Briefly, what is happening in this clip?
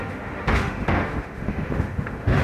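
Aerial firework shells bursting.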